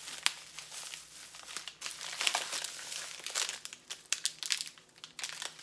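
Plastic wrapping crinkling by hand, with irregular sharp crackles, as a sealed package is unwrapped.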